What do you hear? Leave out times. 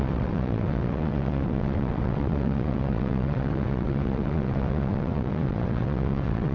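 Steady cockpit rumble of a Cessna T310R's engines and airflow.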